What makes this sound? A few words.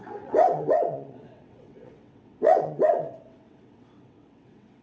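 dog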